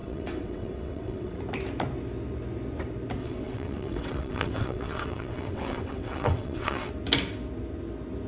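Scattered soft rustles, crinkles and taps of a vinyl stencil and its paper backing being pressed and smoothed by hand and with a plastic scraper, the sharpest crinkle near the end. Underneath is a steady low hum.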